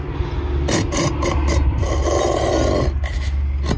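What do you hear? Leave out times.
Hand saw cutting through bamboo.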